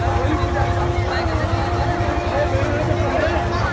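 Crowd of people talking over a steady low rumble, with a steady mid-pitched tone held through most of it that stops shortly before the end.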